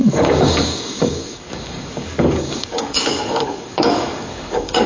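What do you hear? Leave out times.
Metal clinks and scraping as the on-off lever and its bolts are fitted up under a lathe apron.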